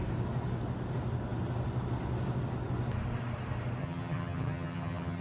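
A steady low mechanical hum, unchanging throughout.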